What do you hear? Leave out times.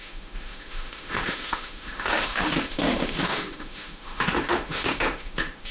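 Irregular crunching and scraping of boots and climbing gear on snow and rock during a rappel, with sharp clicks and knocks and a few longer scrapes.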